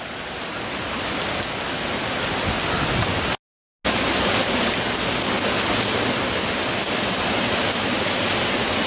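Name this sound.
rain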